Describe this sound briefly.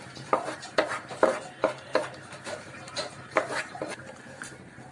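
A wooden spatula scrapes and knocks against a nonstick frying pan as thick khoya (mawa) is stirred and cooked down into a soft dough that pulls away from the pan.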